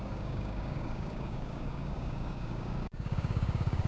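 Motorcycle engines running at riding speed, with wind and road noise. About three seconds in there is an abrupt cut to a louder engine with a fast, even pulsing beat.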